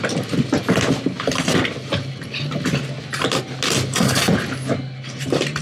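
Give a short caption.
A Boston Terrier tearing and chewing at a cardboard box: irregular ripping, crunching and rustling of cardboard in uneven bursts.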